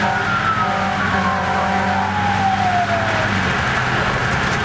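Fire engine siren heard from inside the cab, its pitch falling slowly over about three seconds as it winds down, over the steady running of the truck's Detroit Diesel engine.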